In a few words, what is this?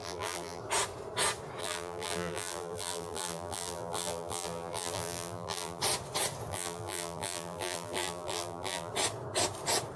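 hedgehog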